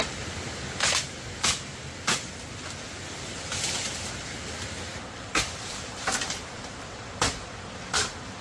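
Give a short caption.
Sharp, irregular knocks of a blade chopping bamboo, about a dozen strikes, some in quick runs of two or three, over a steady background hiss.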